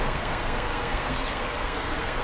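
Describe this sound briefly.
Steady hiss of room tone with a few faint clicks from computer input as tool numbers are edited.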